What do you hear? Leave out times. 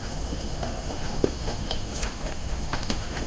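Close-miked chewing of soft bread and vegetable bhaji, with small wet mouth clicks and smacks scattered throughout.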